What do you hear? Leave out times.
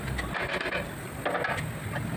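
Irregular metallic clicks and knocks of hands and tools working on a car's suspension arm and its mounting bracket.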